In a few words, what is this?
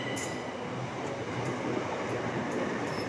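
train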